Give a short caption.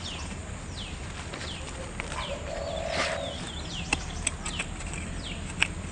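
Birds calling with quick, repeated downward-sweeping chirps, over a steady low rumble, with scattered clicks and scrapes of a small tool digging into soil.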